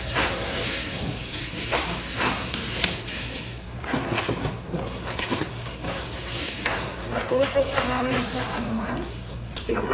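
Mahjong tiles clicking and clacking against each other and the table as players draw and discard, with quiet talking among the players, clearest near the end.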